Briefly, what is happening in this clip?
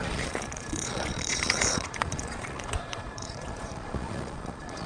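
Spinning reel being cranked.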